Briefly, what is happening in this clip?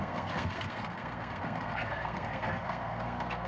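Dump truck on the move with an empty dump box: the diesel engine runs steadily under scattered rattles and knocks from the truck body.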